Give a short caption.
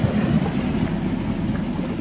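Sea water washing and splashing among shoreline rocks, with wind rumbling on the microphone.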